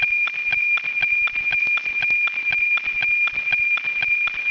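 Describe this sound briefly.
NOAA 19 weather satellite's APT image signal as received by radio and FM-demodulated.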